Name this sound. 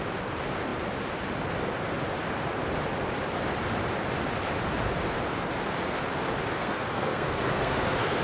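ocean surf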